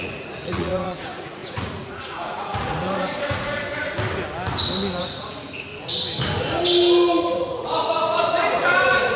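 A basketball being dribbled on a hardwood gym floor, with players' voices calling out, echoing in the large hall.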